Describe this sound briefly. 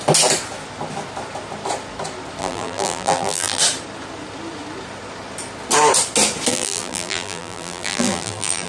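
Pet crow handling a wooden chopstick: irregular bursts of clattering, scraping and tapping, several in a row.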